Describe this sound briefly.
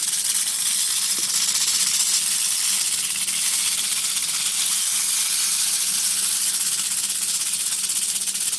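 Rattlesnake shaking its tail rattle in a continuous high, hissing buzz, steady throughout with slight swells in loudness, the defensive warning of a disturbed snake.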